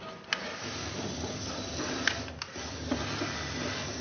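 Small geared DC drive motor of a homemade RC truck whirring steadily, run from the radio transmitter, starting about a second in. A few light plastic clicks from handling come before it.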